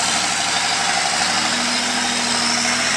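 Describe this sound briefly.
Off-road 4x4 truck's engine running under load as it crawls over rocks, its pitch rising and falling with the throttle.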